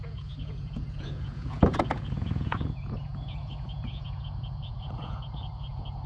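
A hooked largemouth bass splashing at the side of a kayak in a short burst about one and a half seconds in. Under it runs a steady low hum, and from the middle on there is a rhythmic high chirping call, about four to five chirps a second.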